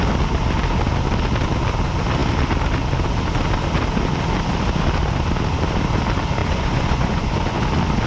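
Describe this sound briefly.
Helicopter in flight, heard from on board: a steady, dense rotor and engine noise, heaviest in the low end, with a faint steady whine on top.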